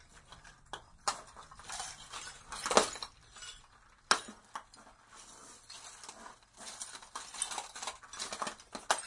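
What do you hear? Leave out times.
Broken glass being ground and shuffled, with irregular clinks and crunches of shards against each other, some sharper and louder than the rest.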